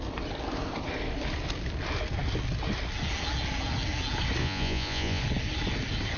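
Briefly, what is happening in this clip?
Mountain bike ridden fast down a dirt singletrack, heard from a camera on the bike: wind buffets the microphone over the hum of tyres on dirt, with frequent sharp rattles and clacks from the bike over bumps.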